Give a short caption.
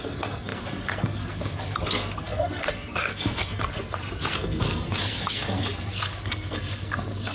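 A pit bull-type dog eating: open-mouthed chewing and smacking, with a steady run of wet, irregular clicks and slurps.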